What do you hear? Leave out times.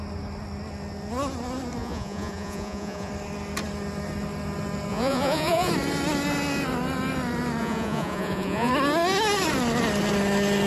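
Traxxas T-Maxx's TRX 2.5 two-stroke nitro engine running and revving, with several quick rises and falls in pitch as the RC truck is driven.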